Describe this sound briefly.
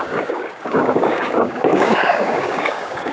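A canoe being boarded and pushed off at the water's edge: irregular knocks and scrapes against the hull.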